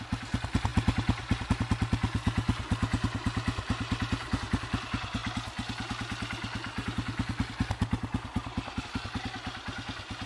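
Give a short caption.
Honda CRF150F's single-cylinder four-stroke engine idling steadily while it warms up after a cold start, an even, rapid chain of exhaust pulses.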